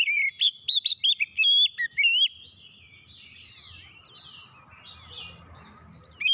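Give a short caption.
Oriental magpie-robin (kacer) singing.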